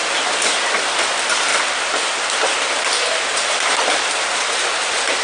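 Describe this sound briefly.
Steady rain falling on a puddle and wet fallen maple leaves: a constant hiss with many sharp individual drop splashes scattered through it.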